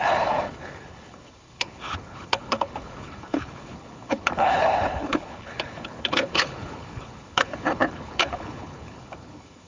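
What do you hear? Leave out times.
Scattered clicks, knocks and short metallic scraping rattles from hands and tools working on the stopped electric garden shredder's cutting head, where its central bolt has come loose.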